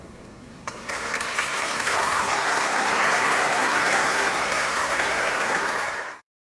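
A small group of guests applauding, starting about half a second in and cutting off abruptly near the end.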